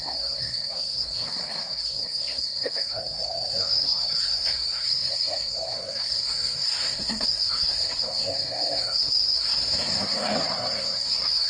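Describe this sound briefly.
Steady, high-pitched drone of a jungle insect chorus, with scattered short clicks and rustles beneath it.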